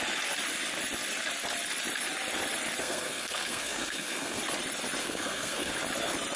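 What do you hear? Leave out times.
Steady background hiss with a faint high whine, broken by a few light clicks and taps as a wire and hand tools are handled under the hood.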